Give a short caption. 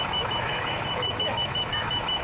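Fire apparatus diesel engine running steadily.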